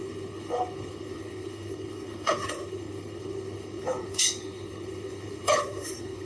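Dishes and utensils clinking as they are handled at a kitchen sink: about five short, sharp clinks, the loudest about halfway through and again near the end, over a steady low hum.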